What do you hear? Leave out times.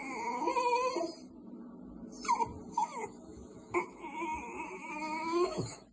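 A Border Terrier whining in several high, wavering spells.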